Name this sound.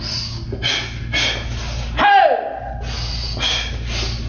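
breathing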